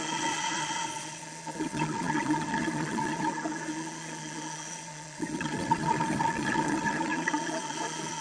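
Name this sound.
water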